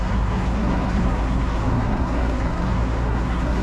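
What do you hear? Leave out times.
Universal U650 tractor's four-cylinder diesel engine running steadily under load while pulling a seed drill, heard from inside the cab.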